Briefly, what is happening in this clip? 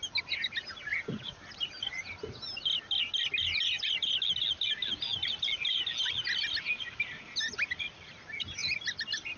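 Nestlings chirping and begging while an adult bird feeds them at the nest: many short, high chirps.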